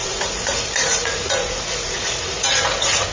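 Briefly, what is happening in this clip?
A metal spatula scraping and knocking irregularly against a kadai as it stirs a thick spice masala paste, with a sizzle underneath. The masala is being fried down (kosha) until its oil separates.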